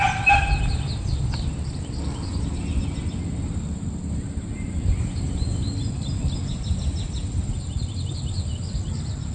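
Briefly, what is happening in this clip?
Outdoor ambience of scattered faint bird chirps over a low rumble.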